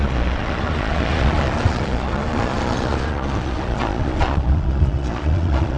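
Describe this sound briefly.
Budapest tram approaching along the track, its wheels rumbling on the rails.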